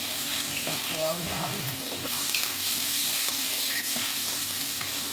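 Chopped garlic and whole coriander seeds sizzling in hot oil in a non-stick kadai as a tadka, stirred with a slotted steel ladle. The sizzle is a steady hiss.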